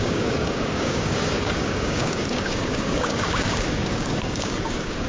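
Steady rush of river water, with a few light ticks near the middle.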